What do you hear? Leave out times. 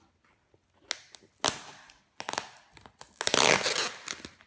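Packing tape being picked at with fingernails and peeled from a cardboard parcel, in several short tearing, crinkling spurts.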